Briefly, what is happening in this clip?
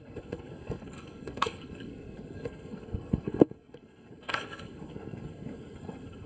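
Machete chopping green bamboo: a handful of sharp knocks.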